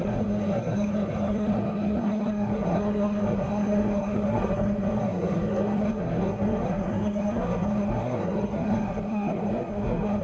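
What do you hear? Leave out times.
Helicopter in flight heard from inside the cabin: a steady drone of engine and rotors with a strong low hum, unchanging throughout.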